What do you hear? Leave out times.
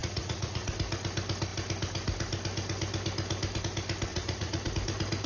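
Homemade 3D-printed single-cylinder four-stroke engine being pull-started by a cord on its hub: a couple of short pulls.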